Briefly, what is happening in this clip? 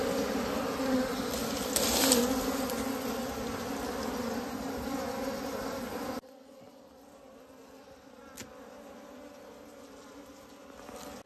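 Honeybees buzzing in a steady drone around their dug-open ground nest.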